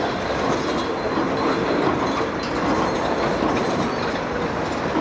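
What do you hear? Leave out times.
Hydraulic breaker hammers on large demolition excavators pounding concrete, a continuous clatter of impacts with diesel engines running underneath.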